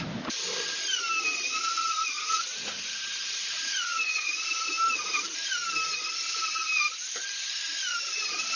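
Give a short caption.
Electric power tools working wood. First comes a stretch of rough, noisy cutting or sanding.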